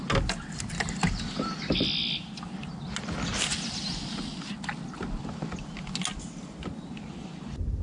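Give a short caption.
Water sloshing and splashing around a kayak, with scattered light knocks and clicks.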